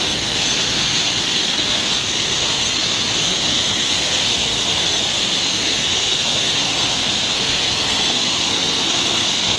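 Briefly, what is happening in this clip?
Creek water rushing down small cascades and chutes over smooth rock slabs, a steady rush.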